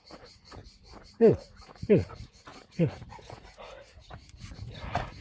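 Crickets chirping in a steady, fast pulse, about five chirps a second, behind a man's coaxing voice.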